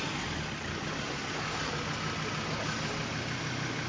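Ford Ranger ute's engine running steadily at low revs as the truck crawls slowly through deep ruts.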